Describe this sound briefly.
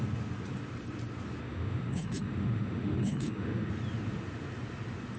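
Nestling songbirds begging in the nest.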